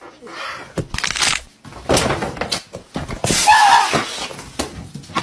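A loud, irregular run of knocks, bangs and scuffs, with a short wavering pitched sound just under three and a half seconds in, the loudest moment.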